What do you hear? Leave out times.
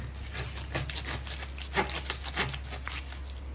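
Raw chicken being cut up on a board.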